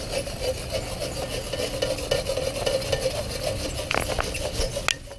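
Brass bristle brush scrubbed back and forth over Llumar self-healing paint protection film, a steady scratchy rasp. A few sharp taps come near the end, the loudest about four and a half seconds in, and then the scrubbing stops.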